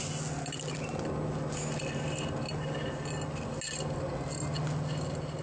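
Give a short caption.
Gravel stones and a terracotta tile clinking and scraping as a toddler handles them: a string of small irregular clicks.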